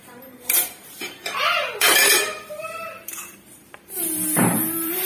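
Stainless steel plates and bowls clattering and clinking as they are handled on a kitchen counter, a few sharp knocks with a brief metallic ring, the loudest about two seconds in.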